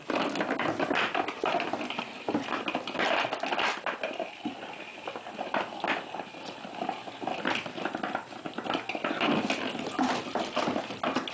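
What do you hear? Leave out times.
A clear plastic ball toy with a smaller toy inside knocking and rattling across a hardwood floor as a puppy paws and mouths it, with the puppy's claws clicking and scrabbling on the boards. The knocks come in quick, irregular clusters.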